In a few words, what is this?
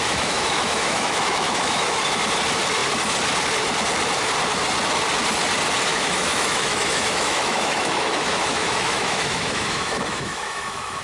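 train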